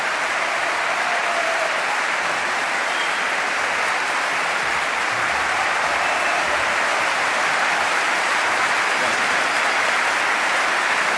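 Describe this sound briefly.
A large audience applauding steadily, with a few faint cheers.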